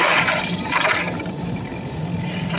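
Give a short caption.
Electric drive motor and gears of a radio-controlled Tonka toy tow truck whining in short bursts as it drives on asphalt.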